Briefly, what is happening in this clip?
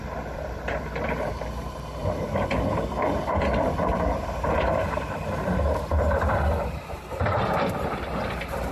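Tracked excavator's diesel engine running with a steady low drone, while its bucket works in rocks and shallow water, giving loud irregular scraping and clunking for most of the first two-thirds.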